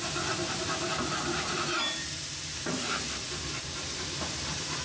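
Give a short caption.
Thin smashed beef patty sizzling on a hot steel flat-top griddle. A metal spatula scrapes under it against the steel to lift it off, adding short scraping clicks over the hiss.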